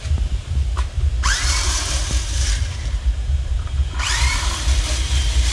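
Power drill whirring in two short runs, each spinning up with a rising whine, about a second in and again about three and a half seconds in, over a steady low rumble.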